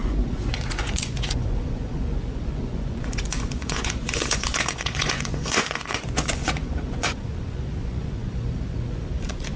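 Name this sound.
pencil writing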